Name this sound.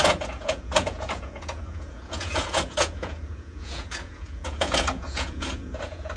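printer parts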